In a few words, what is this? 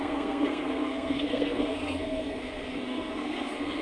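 hum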